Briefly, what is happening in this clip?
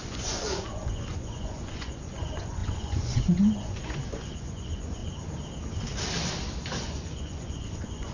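Crickets chirping steadily in an even, pulsed rhythm, with a few brief rustling noises over them.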